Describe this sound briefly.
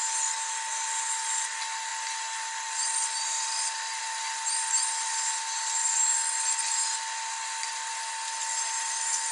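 Electric power tool running steadily on wood, with a constant whine and a rasping hiss from the work.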